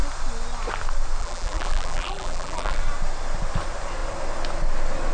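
Irregular footsteps and scuffs on a dirt and leaf-litter trail, about one a second, over a steady low rumble on the camera microphone.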